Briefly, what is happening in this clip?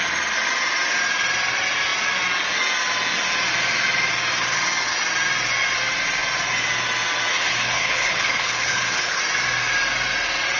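Electric rotary polisher running steadily, its buffing pad working compound into a van's painted clear coat; the motor whine wavers slightly in pitch as the pad is pressed and moved over the panel.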